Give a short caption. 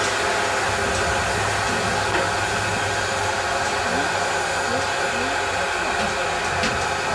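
Steady hiss of steam escaping from a standing steam locomotive, with a faint low rumble underneath.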